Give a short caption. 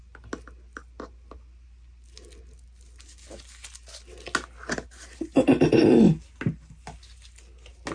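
Light clicks and scrapes of small objects being handled.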